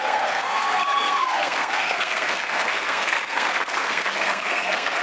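Audience applauding steadily, with a few cheering voices calling out near the start and again near the end.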